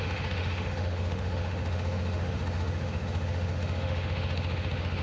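A small boat's engine running steadily, with a fast, even chugging and a strong low hum.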